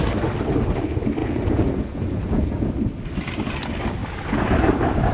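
Loud, low rumble of rolling thunder from a lightning storm, swelling and easing several times.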